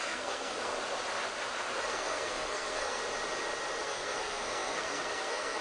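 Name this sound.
pet dryer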